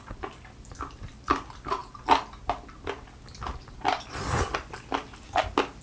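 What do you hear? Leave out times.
Close-up chewing of raw penis fish (fat innkeeper worm): a dense run of wet mouth clicks and smacks as the rubbery flesh is bitten and chewed.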